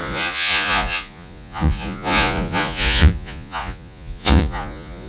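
Metal palette knife scraping under soft cut-out cookie dough on a wooden board, lifting the rounds off one by one in several short scrapes. A single sharp knock about four and a half seconds in.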